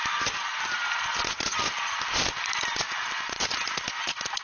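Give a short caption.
Vinyl wrap film being handled, pressed down and trimmed by hand on a pickup truck's body: irregular sharp clicks and crackles, several in a row at times, over a thin steady hiss.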